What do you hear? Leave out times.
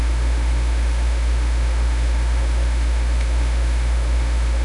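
A steady low hum with a faint even hiss, unchanging throughout, with no distinct events.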